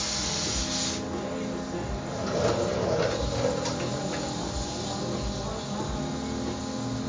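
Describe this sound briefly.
Air spray gun shooting bed liner onto a jet ski hull.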